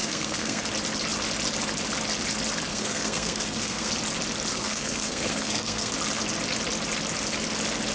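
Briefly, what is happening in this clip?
A pan of Liberian fried cabbage with chicken, smoked pork and shrimp in an oily tomato sauce, sizzling steadily on the heat with a fine, even crackle.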